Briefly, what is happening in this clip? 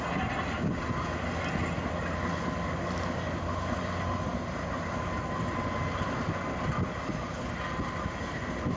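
GE AC4400CW diesel locomotive idling while it rotates on a turntable: a steady low engine rumble with a thin, constant high whine over it. Wind noise on the microphone.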